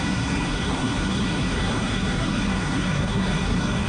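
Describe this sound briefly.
Steady machinery hum with a low drone and several steady higher tones that hold unchanged throughout.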